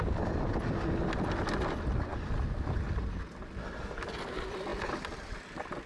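Wind rushing over the microphone and mountain bike tyres rolling on a dry dirt trail, with scattered sharp clicks and rattles. The wind rush drops away about three seconds in.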